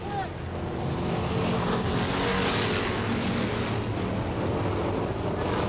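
Several Sportsman dirt-track stock cars with V8 engines running flat out around the oval. Their engines blend into one steady drone that swells slightly after the first second.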